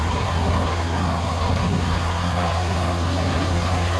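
Rotax 912 engine of a motorized hang-glider trike, with its pusher propeller, running steadily at idle while the trike taxis.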